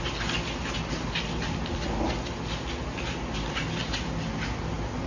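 Newborn puppies scrambling about on a mat: soft, frequent scratching and patter of little claws and paws over a steady low background hum.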